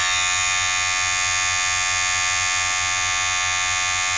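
Ufree U1257 cordless hair clipper's motor and blade running with a steady, even buzz at about 5,400–5,500 RPM.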